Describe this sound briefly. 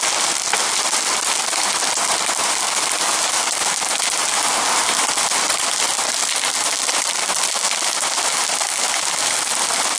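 Rice balls frying in oil in a small pan, sizzling and crackling.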